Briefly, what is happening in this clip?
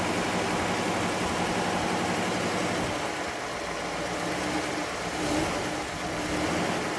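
1956 Ford Fairlane's 292 cubic inch Thunderbird Y-block V8 being started.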